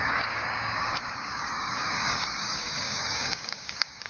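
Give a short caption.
Garden hose spraying water onto the glowing embers of a burnt-out stump, the hot coals hissing and crackling as they give off steam.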